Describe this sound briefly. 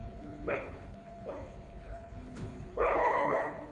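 A dog barking.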